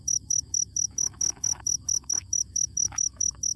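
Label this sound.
cricket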